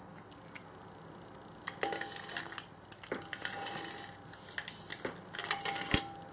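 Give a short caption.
Choro-Q pull-back toy car: small clicks and rattles as it is handled.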